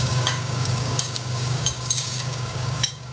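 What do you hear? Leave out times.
Prawns sizzling on a hot steel teppanyaki griddle, with frequent clicks and scrapes of metal spatulas against the plate, over a steady low hum.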